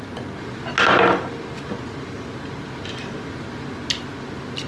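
Knife and fork cutting steak on a plate: one short, loud scrape of the knife across the plate about a second in, then a few light clicks of cutlery against the plate.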